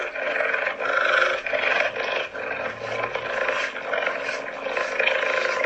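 A cheetah growling: a continuous rough growl with a pulsing texture, starting abruptly just after the start and breaking off just before the end.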